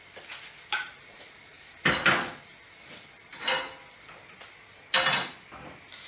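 Kitchen handling sounds: a frying pan and utensils being knocked and set down, with a small click about a second in and louder clunks about two seconds in and near the end.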